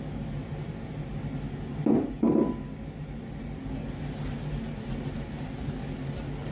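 Two sharp knocks of glassware about two seconds in, the second ringing briefly like a glass clink. From about four seconds on, a wire whisk swishes through beaten eggs and brown sugar in a glass bowl.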